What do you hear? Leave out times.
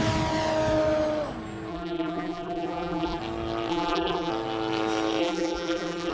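Radio-controlled model airplane's propeller engine droning in flight.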